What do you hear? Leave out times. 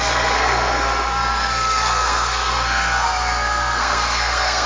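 Cordless electric pet clipper running, a steady buzz as it shears through the dog's tail fur. Its pitch wavers slightly now and then.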